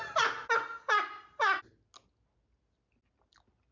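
A man laughing in short bursts that fall in pitch, about five in the first two seconds, then the sound cuts off abruptly to silence.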